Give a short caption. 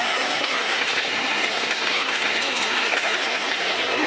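Rake of passenger coaches passing close by under a bridge, wheels clattering over the rail joints with a steady rumble.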